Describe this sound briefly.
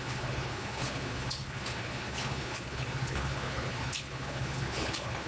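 Close-up eating sounds of adobo octopus being chewed by hand: wet chewing, lip smacks and squishes of sauce, with frequent small clicks, over a steady low hum.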